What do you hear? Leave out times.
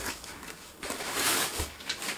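Handling noise of foam packing and kit parts in a cardboard box.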